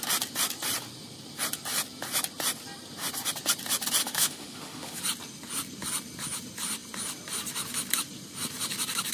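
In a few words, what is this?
hand file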